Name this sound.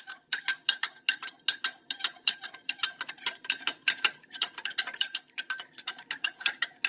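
spoon in glass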